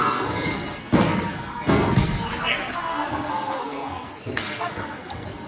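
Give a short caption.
Heavy thuds on a wrestling ring's mat.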